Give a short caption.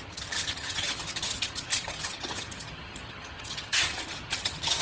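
Foil wrapper of a football trading-card pack being crinkled and torn open by hand.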